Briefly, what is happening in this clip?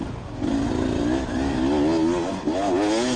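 Dirt bike engine being ridden hard off-road.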